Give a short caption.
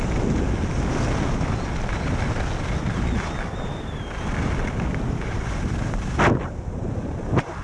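Heavy wind buffeting the microphone of a camera moving fast downhill on a ski slope, a steady low rumble.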